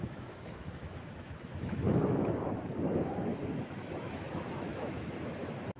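Beach ambience: wind rumbling on the microphone over the wash of surf, with a louder rush about one and a half seconds in and a momentary break in the sound near the end.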